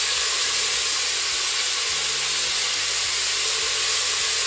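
Chicken pieces sizzling in the hot inner pot of a Crockpot Express pressure cooker after browning, a steady even hiss.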